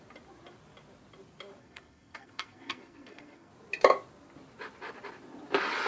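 Wire whisk clicking and scraping against a glass bowl as thick cheese mousse is scraped out, with one sharp knock about three and a half seconds in. Near the end, a metal baking tray scrapes across a stone countertop for about half a second.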